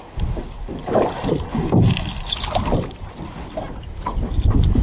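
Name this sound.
fish flopping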